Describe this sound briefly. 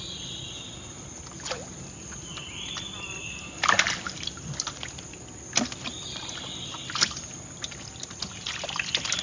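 Water sloshing and trickling, with scattered knocks and a few splashes, as a fishing net is worked by hand in the river.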